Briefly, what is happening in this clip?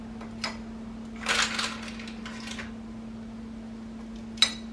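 Metal tongs and chicken skewers clinking against a ceramic serving dish.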